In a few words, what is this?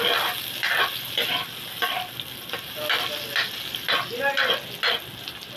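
frying food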